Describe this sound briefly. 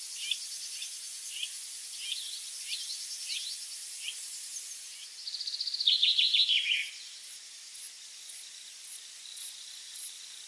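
Countryside ambience of birds and insects.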